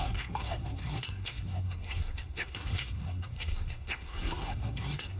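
A man's loud, exaggerated breathing, with wet mouth clicks and smacks at irregular intervals over a low rumble.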